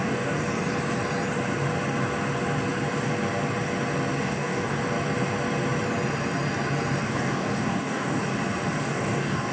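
Steady hiss of blowing air with a low hum underneath, from a blower or fan running on the workbench. A faint steady tone in it stops about two-thirds of the way through.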